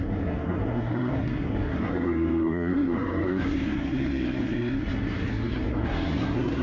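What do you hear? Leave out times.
Onboard sound of a 2022 KTM 250 SX-F single-cylinder four-stroke motocross bike ridden hard around a dirt track, the engine revving up and dropping back again and again as the rider works the throttle through corners and straights.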